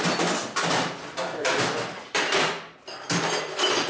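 Steel hand tools clattering as a metal toolbox drawer is rummaged through and slid, in several rattling spells of about half a second each, with a short pause near the three-second mark.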